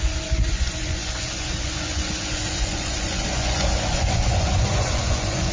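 Steak sizzling on a grill over a fire: a steady hiss.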